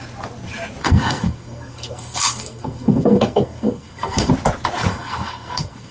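Scattered light knocks, taps and rustles, a few clusters about a second apart with the loudest about four and a half seconds in, from a kitten moving about among plastic and cardboard cat toys on the floor.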